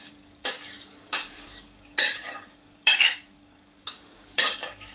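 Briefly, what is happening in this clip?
Metal spoon stirring and scraping cooked peppers and onions in a plastic colander over a stainless steel pot, pressing them to drain off the cooking liquid.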